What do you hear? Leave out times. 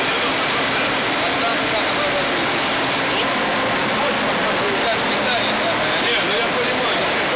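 Steady, loud machine-shop noise from running machine tools, with indistinct voices over it.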